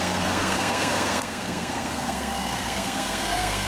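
SUV engine running, with steady engine hum and outdoor noise; the noise eases slightly about one and a half seconds in.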